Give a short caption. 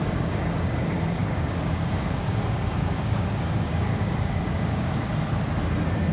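Helicopter in flight heard from inside the cabin: the rotor and engine run steadily as a dense, fast low throb.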